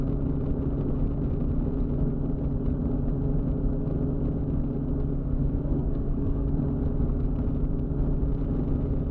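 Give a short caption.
Ultralight trike's engine and pusher propeller running at a steady cruise power in flight, heard from on board: a loud, unchanging drone with a steady low hum.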